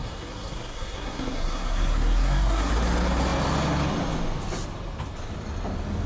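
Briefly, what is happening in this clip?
Diesel engine of a Hino 500 truck idling.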